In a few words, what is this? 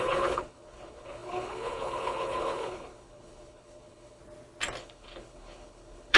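disc changer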